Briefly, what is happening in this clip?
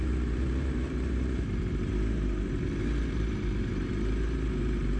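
BMW S1000RR inline-four sport-bike engine running steadily while riding.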